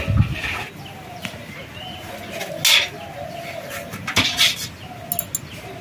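Two sharp knocks, about three and four and a half seconds in, as a slaughtered chicken is handled in a metal basin of hot water for scalding. A bird calls faintly and repeatedly behind it.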